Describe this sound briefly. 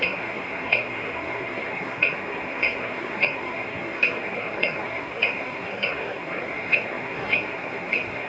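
Wanhao 3D printer giving sixteen short, sharp chirps, one for each click of its control knob. Each click feeds 1 mm of filament through the extruder. A faint steady high whine runs underneath.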